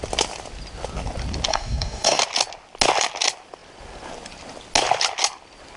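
Shotgun fired twice, about two and a half seconds apart. Each loud shot is followed by a few quieter sharp cracks.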